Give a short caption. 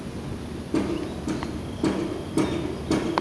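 Outdoor evening ambience: a steady low hum with faint, brief bird chirps now and then.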